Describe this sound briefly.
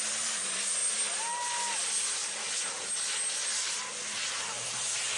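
Super stock diesel pulling tractor running flat out under load while hauling the sled.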